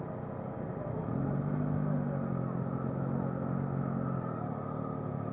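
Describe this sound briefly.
Motorcycle engines running at low revs in a slow-moving queue, the ridden Yamaha MT-09 SP's inline-triple among them.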